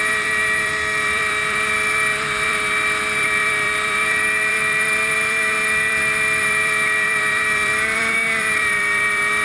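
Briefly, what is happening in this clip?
Riding lawn mower engine with a tall straight exhaust stack running steadily at high speed.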